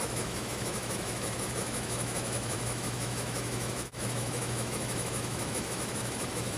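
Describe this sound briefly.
Pencil scratching rapidly back and forth on sketchpad paper, continuous scribbled shading strokes.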